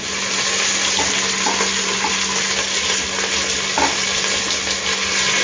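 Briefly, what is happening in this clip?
Onions and chopped tomatoes frying in hot oil and ghee in an aluminium pressure-cooker pot, stirred with a metal spoon.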